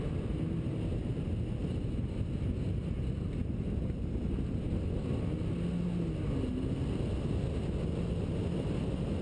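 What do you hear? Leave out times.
A car engine pulling hard through an autocross course, largely buried under a heavy, steady wind rumble on the camera microphone; its faint pitch rises and falls several times as the car speeds up and slows between cones.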